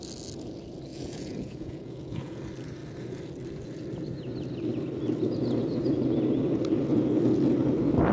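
Longboard wheels rolling over asphalt, a steady rumble that grows louder in the second half, with a few short, sharper bursts near the end.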